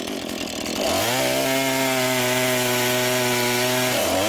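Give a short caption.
Husqvarna chainsaw running at full throttle, cutting through a birch log. The engine tone drops and climbs again several times as the throttle is eased between cuts.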